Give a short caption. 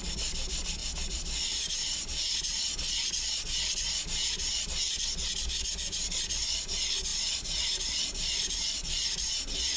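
Shun chef knife's steel edge scraped back and forth on a wet Naniwa Chosera whetstone in quick, even sharpening strokes, a steady gritty rasp.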